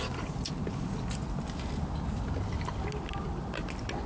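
A person chewing a bite of peach with the mouth closed, faint small clicks over a low steady background rumble.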